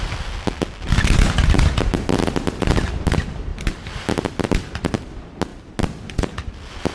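Aerial fireworks display: shells bursting one after another with sharp bangs and crackling, densest in the first half and thinning to scattered single reports toward the end.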